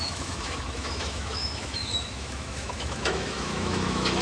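Parathas cooking on a large flat iron griddle over a steady low rumble, with a couple of light knocks near the end as a steel press is pushed down onto a paratha.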